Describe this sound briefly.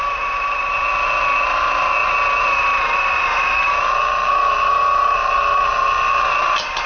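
Radio-controlled scale model excavator working in dirt: its electric drive gives a steady high whine that wavers slightly in pitch as the arm and bucket move, with a few sharp clicks.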